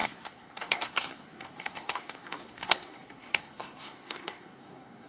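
Hard plastic clicking and tapping as a pocket photo printer's case and cover are handled and opened. It is a quick, irregular run of sharp clicks that stops near the end.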